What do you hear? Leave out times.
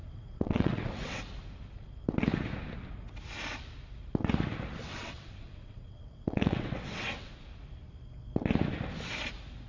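A 19-shot consumer fireworks cake firing its shots in steady succession.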